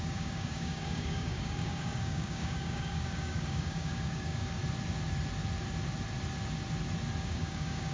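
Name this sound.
machinery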